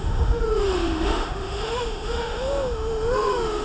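Quadcopter motors whining in flight, the pitch rising and falling again and again as the throttle changes, over a low rumble.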